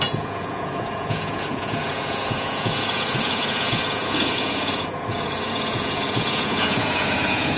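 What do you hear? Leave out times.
Hand chisel shaving a spinning wooden blank on a wood lathe: a continuous rasping hiss of wood being cut. The high hiss breaks off briefly several times, and there are a few sharp clicks.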